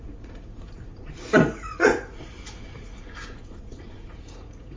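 Two short, loud throat or mouth sounds from a person, about half a second apart and a little under two seconds in, over faint clicking noises of people eating with their hands.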